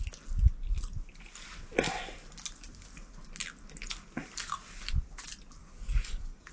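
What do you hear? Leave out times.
Someone eating close to the microphone: biting and chewing food.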